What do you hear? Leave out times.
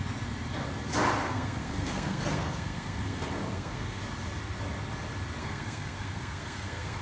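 Busy commercial kitchen: a steady low rumble of the range hood and wok burners, with sharp metal clanks of pans and utensils at the wok.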